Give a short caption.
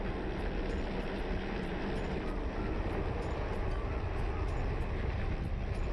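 Steady rumble of wind on the microphone and tyres rolling while a mountain bike is ridden, with many small ticks and rattles from the bike.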